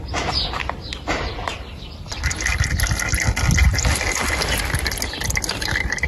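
Used gearbox-and-clutch oil draining from the drain plug of a Montesa Enduro 75H6 engine into a container: a faint trickle that sets in about two seconds in, after a few faint clicks.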